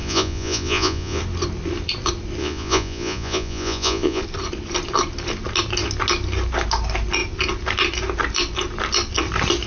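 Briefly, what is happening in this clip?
Close-miked chewing of a macaron, with many small crisp crunches and soft mouth clicks throughout.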